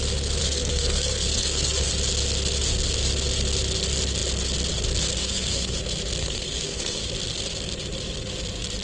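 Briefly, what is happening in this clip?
Vehicle driving at a steady pace: a low engine hum under a constant hiss of road and wind noise.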